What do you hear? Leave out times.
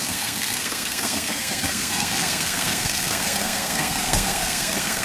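A whole turkey deep-frying in a pot of hot oil on a propane burner: a steady sizzling and bubbling with fine crackles.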